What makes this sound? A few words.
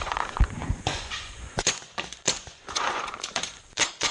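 paintball marker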